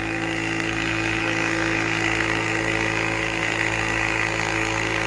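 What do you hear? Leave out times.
Water-cooled Yong Heng 4500 psi high-pressure PCP air compressor running steadily under load, building pressure quickly: a constant motor hum with a higher whine.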